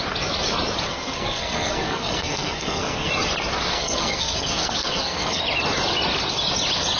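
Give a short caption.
Birds chirping.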